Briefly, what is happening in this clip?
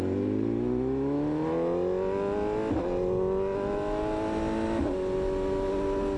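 BMW S1000RR's inline-four engine heard from the rider's seat.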